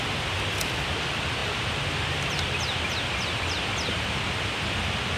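Steady outdoor background hiss, with a small bird giving a quick run of about five high, downward-sliding chirps a little after halfway.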